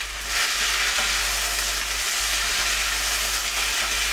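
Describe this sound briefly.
Food sizzling and frying in a hot frying pan on a gas hob.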